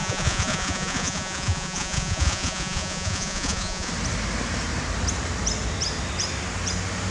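Outdoor ambience: a steady low hum and hiss, with a bird's short high chirp repeated about twice a second, quickening about halfway through.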